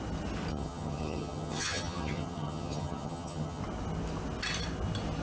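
A few light clicks and taps of fingers against the plate while picking up loose chocolate shavings, about two seconds in and again near the end.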